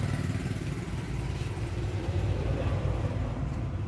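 A steady low engine rumble, running evenly throughout with no change in pitch.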